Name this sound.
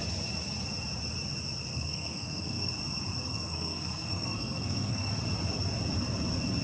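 cicada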